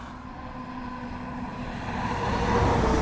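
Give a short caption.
Road vehicles passing one after another, each pass swelling and fading with engine and tyre noise.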